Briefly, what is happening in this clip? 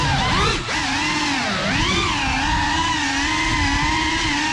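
GEPRC 35 cinewhoop quadcopter's motors and propellers whining, the pitch rising and falling with the throttle.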